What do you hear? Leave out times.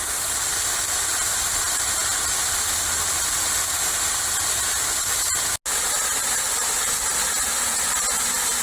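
Rows of fountain jets spraying and splashing into a shallow pool.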